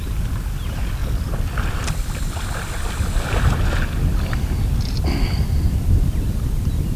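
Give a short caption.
A hippopotamus wading into a waterhole.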